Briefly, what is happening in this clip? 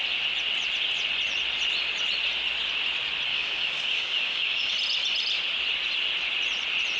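A dense, steady chorus of birds chirping outdoors.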